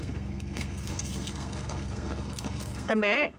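Footsteps on a gravel path, with scattered small clicks over a steady low hum. Near the end a person's voice calls out briefly and loudly, its pitch wavering.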